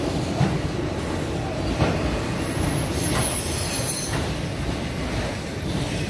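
Autorack freight cars rolling past on the rails: a steady rumble and wheel clatter, with a brief high wheel squeal around the middle. The last car goes by near the end and the sound begins to fade.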